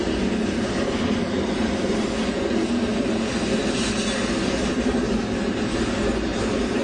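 Intermodal freight train cars, trailers and containers on flatcars, rolling past close by: a steady, even noise of steel wheels on the rails with no breaks.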